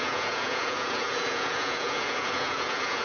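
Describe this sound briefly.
Handheld hair dryer switched on and running steadily, a constant rush of blown air with a faint even whine underneath.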